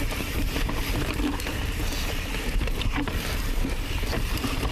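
Mountain bike descending a fast, rocky trail: tyres and frame rattling and clattering over loose rock in a dense run of knocks, over a steady low rumble of wind on the microphone.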